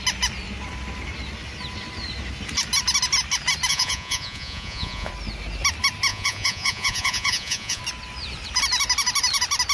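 Waterfowl calling in rapid runs of honks, about eight calls a second, in four bursts of one to two seconds each. Faint higher bird chirps come between the bursts.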